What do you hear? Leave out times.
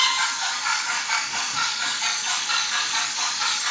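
Sound decoder (Zimo MX644D with Mr Soundguy sound) in a Bachmann OO gauge model of a Southern H2 Atlantic 4-4-2 steam locomotive.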